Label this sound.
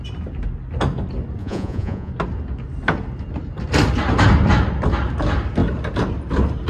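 knocks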